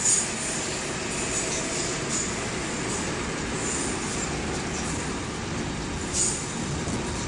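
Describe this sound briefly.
Seoul Metro Line 4 4000-series electric train with Mitsubishi GTO VVVF traction running between stations, heard from inside a car: a steady heavy rumble of wheels and running gear, with short hissing squeals high up at intervals.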